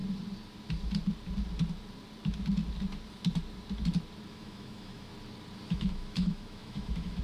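Computer keyboard typing: three short bursts of keystrokes, as short shell commands are typed in.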